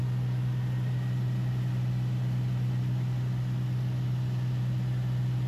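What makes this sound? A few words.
airplane engine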